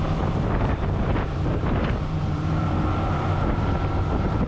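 Motorboat engine running steadily, with wind noise on the microphone. A steady low hum with a higher whine that becomes clearer about halfway through.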